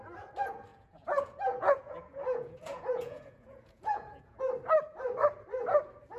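German Shepherds barking over and over, short barks coming in quick bunches of two or three with brief gaps between.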